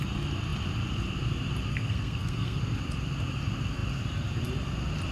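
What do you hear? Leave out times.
Steady forest ambience: a constant high insect drone over a low rumble, with a few faint scattered ticks.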